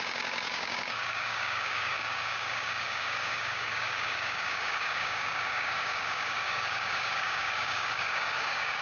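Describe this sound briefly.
Tractor engine running steadily under load while ploughing.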